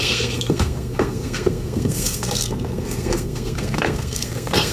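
A tarot deck being shuffled and handled, a string of quick papery flicks and taps as cards are drawn.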